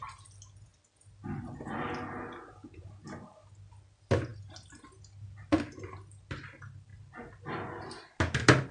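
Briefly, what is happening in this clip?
Oily, sauce-coated vegetable chunks being handled and dropped by hand into a steel bowl: irregular wet squelching and soft knocks, with runs of pieces tipped in from a plastic bowl.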